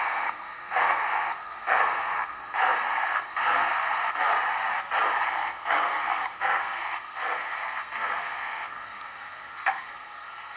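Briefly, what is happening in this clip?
DCC sound decoder playing Bulleid Merchant Navy steam locomotive exhaust through a 00 gauge model's small speaker.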